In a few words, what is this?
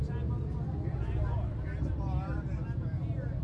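motorcycle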